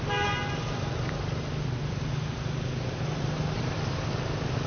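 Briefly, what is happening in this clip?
Steady low hum of road traffic.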